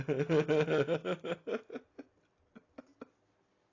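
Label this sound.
laughter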